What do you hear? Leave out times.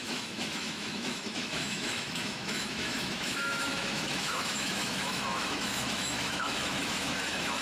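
ČD class 735 diesel shunting locomotive and passenger coach rolling past at low speed.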